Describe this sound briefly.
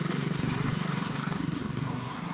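Riding lawn mower's engine running steadily as the mower is driven along.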